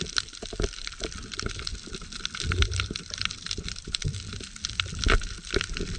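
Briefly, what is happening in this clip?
Muffled underwater sound of a diver struggling with a caught octopus.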